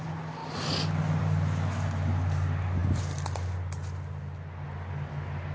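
Footsteps crunching through dry leaf litter and brush while walking in woods, with a few sharp twig snaps about three seconds in. A steady low hum runs underneath.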